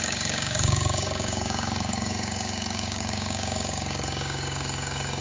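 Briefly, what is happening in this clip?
Mamod toy steam traction engine under steam, giving a steady, quiet hiss as it runs.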